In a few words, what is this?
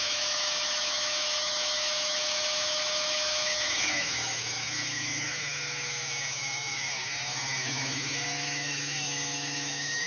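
angle grinder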